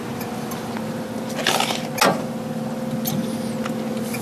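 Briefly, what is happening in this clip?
Handling noise from a handheld phone moving around a vehicle cab: light rustles and clicks.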